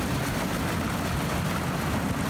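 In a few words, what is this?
harvester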